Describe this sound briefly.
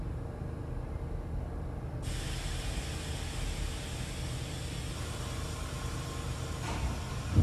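New York City subway train of R62-series cars moving through an underground station with a steady rumble.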